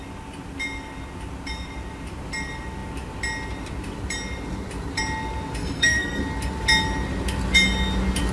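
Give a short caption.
CSX diesel freight locomotives rumbling past at street level.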